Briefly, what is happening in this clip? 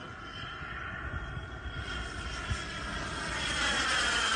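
Turbine engine of a large HSD J-10A model jet in flight, a high whine with many overtones.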